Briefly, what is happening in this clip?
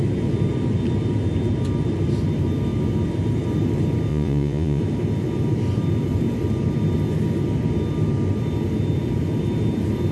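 Cabin noise of an ATR 72-600 twin-turboprop airliner in flight: a steady low drone from its propellers and engines, with faint steady tones above it.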